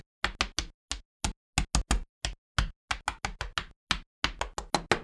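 Plastic model kit parts set down one after another on a tabletop mat: a quick, uneven run of sharp little taps, about four or five a second, that stops abruptly near the end.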